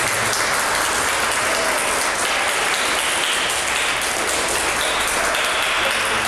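Audience applauding in a steady round of clapping that fades out near the end.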